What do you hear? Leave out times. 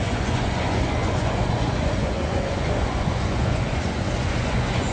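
Freight train of hopper cars rolling past close by, a steady loud rumble and clatter of wheels on the rails.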